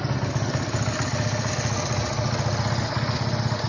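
Honda CD70's small single-cylinder four-stroke engine idling steadily, with a fast, even beat.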